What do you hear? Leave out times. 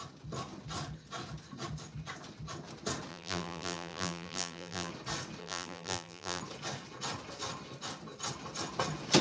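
Spokeshave shaving a wooden axe handle blank in quick repeated scraping strokes.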